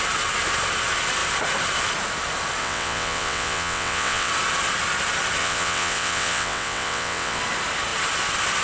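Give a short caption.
Sawmill band saw cutting black acacia wood: a steady high whine from the running blade.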